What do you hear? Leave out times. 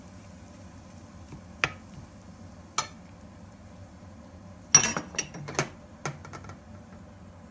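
Metal slotted spatula clinking and scraping against a plate.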